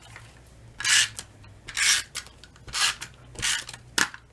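Fingers rubbing a piece of patterned paper to press it flat onto cardstock: five short, dry rubbing strokes about a second apart.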